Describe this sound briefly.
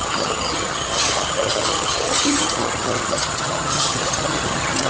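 Steady high-pitched insect chirring, with a few short crisp clicks and rustles scattered through it as leaves and twigs are trimmed off a ficus bonsai.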